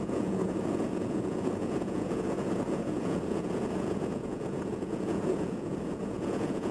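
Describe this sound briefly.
Car engine and tyre noise heard from inside the cabin while driving at a steady speed, a continuous rumble.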